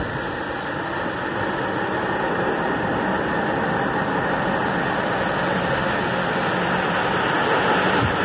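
Automatic car wash running, heard from inside the car: a steady hiss of machinery and water spray that grows louder as the spray reaches the windscreen, with one short knock about eight seconds in.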